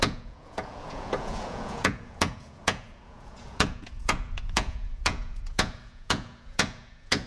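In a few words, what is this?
rubber mallet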